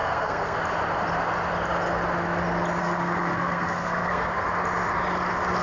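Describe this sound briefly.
Distant radio-controlled model airplane's motor and propeller, a faint steady hum over a soft outdoor hiss.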